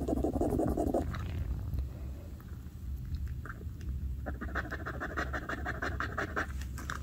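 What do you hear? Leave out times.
Metal earring scratched back and forth on a black touchstone, a faint dry rasping in two spells.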